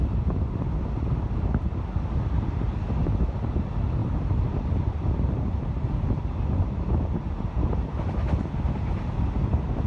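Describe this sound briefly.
RHN diesel railcar running along the track, heard from its open side window: a steady rumble of wheels on rail with wind buffeting the microphone.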